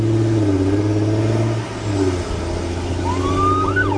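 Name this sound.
siren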